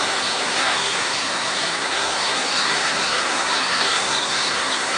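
Steady outdoor background noise with small birds chirping faintly and repeatedly throughout.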